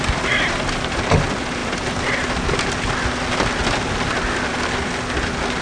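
Steady outdoor background noise, a hiss with a low rumble, and a single knock about one and a half seconds in.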